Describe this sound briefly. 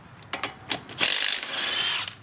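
Lug nuts being spun off a truck's front wheel with a power tool, in about twenty short spells at uneven gaps, with a low hum between them.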